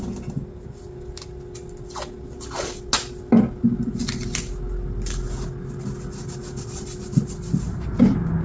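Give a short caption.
Wooden pieces being handled and set into a wooden table frame.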